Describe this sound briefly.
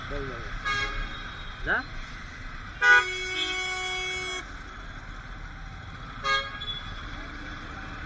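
Vehicle horns in slow, congested traffic.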